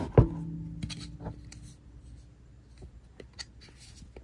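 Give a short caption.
Hands handling small plastic camera parts.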